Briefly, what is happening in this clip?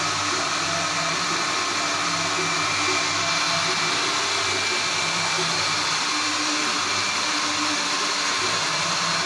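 Mini CNC router's spindle motor spinning up.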